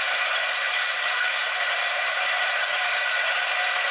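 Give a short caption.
Cockatiels preening each other on a perch: faint, rapid high-pitched scratching and clicking of beaks in feathers.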